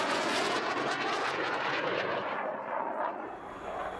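Aircraft engine noise: a steady, loud rushing sound whose highest part dies away over the second half.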